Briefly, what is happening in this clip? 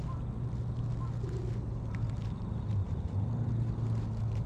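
Stray cat purring steadily while being stroked, a sign it is content.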